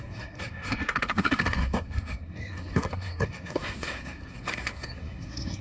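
A quick rattle of about ten sharp clicks about a second in, then a few separate light knocks: engine parts being handled.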